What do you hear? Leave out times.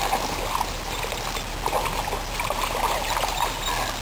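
A hooked perch splashing at the water's surface while a fishing reel is wound in.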